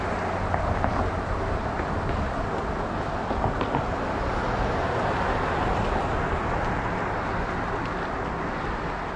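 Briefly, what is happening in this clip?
Steady wind rush and road noise on a head-mounted camera's microphone while riding a bicycle down a wet street, with a low, uneven buffeting underneath.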